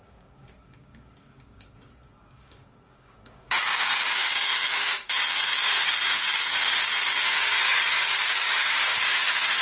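A handheld electric power tool's motor switched on about four seconds in, its high whine climbing to speed over a loud hissing rush, cut off for an instant, then running steadily until it stops near the end. A few faint light ticks come before it.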